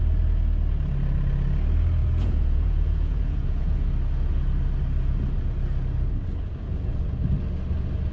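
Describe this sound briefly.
Songthaew pickup-truck taxi driving along a road: a steady low engine rumble with road noise.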